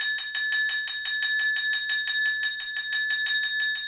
Sound effects > Other
Glass applause 1
Tascam, individual, wine-glass, Rode, indoor, FR-AV2, clinging, XY, glass, cling